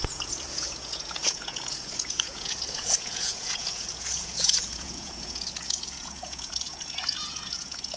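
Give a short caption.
Water sloshing and splashing in a muddy hole as a bamboo stick works in it, with rustling and scattered clicks.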